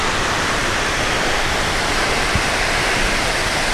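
Steady rush of fast-flowing water, even and unbroken.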